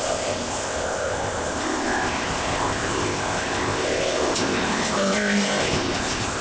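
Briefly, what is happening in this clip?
BMW E46 M3's S54 3.2-litre straight-six racing engine heard from inside the cabin, its pitch rising and falling with throttle and gear changes.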